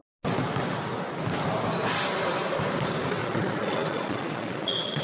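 Basketballs bouncing on a hardwood gym floor in a large echoing hall: repeated dribble thuds, with one loud bang about one and a half seconds in. Two short high squeaks near the end, like sneakers on the court. The sound drops out for a moment right at the start.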